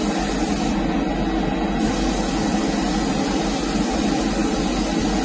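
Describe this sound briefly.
Compressed-air spray gun hissing steadily as it sprays paint.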